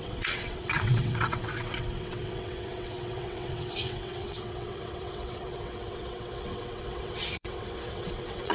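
Light clicks and plastic rattles of an LED bulb being handled and fitted into a tail-light bulb socket: a few sharp clicks near the start, then a quick cluster of clicks and rattles about eight and a half seconds in. A faint steady hum runs underneath.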